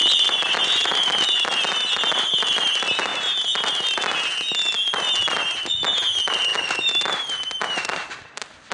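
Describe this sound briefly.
Saturn missile battery firing a continuous barrage: many overlapping whistles, each falling slightly in pitch, over a rapid stream of small pops and reports.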